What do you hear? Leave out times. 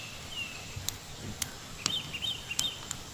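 Log campfire crackling, with scattered sharp pops. A bird calls over it: three short falling chirps.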